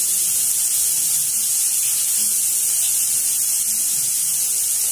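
Chopped onions sizzling in hot oil in a steel kadai: a steady frying hiss as they brown.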